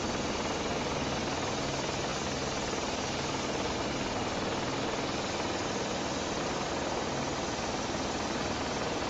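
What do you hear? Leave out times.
Rescue helicopter hovering low: loud, steady rotor and engine noise with a fast low beat of the rotor blades.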